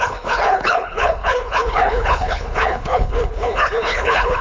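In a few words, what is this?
dog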